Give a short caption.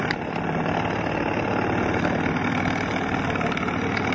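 Battery-powered motorized olive rake (an olive harvester) running, its vibrating tines rattling continuously as they shake olives from the branches.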